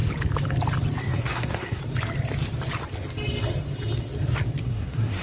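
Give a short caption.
Hands sloshing and splashing in muddy water in a plastic tub around soaked sand-cement chunks, with irregular small wet splashes and drips. A steady low hum runs underneath.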